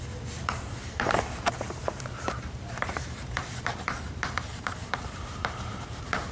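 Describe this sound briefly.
Chalk writing on a green chalkboard: irregular sharp taps and short scratches as each letter is drawn.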